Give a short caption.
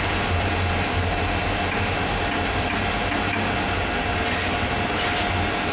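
3.5-inch floppy disk drive reading a disk during a ScanDisk surface scan: irregular sharp clicks of the read head stepping from track to track, over a faint steady hum.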